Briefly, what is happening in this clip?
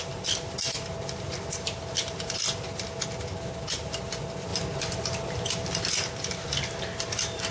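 Balisong being flipped and twirled: a quick, irregular run of light metallic clicks and clacks as the handles swing around the pivots and knock together, a few of them louder.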